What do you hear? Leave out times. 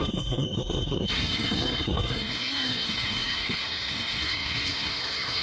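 Synergy N5 nitro RC helicopter being started.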